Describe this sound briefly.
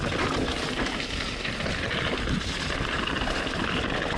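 Mountain bike riding down a dirt trail: tyres rolling over dirt and rock, with frequent short clicks and rattles from the bike.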